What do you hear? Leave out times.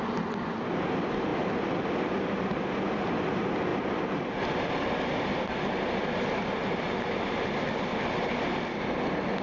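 Fireground ambience: a steady engine drone from fire apparatus running, under the rush of a house burning.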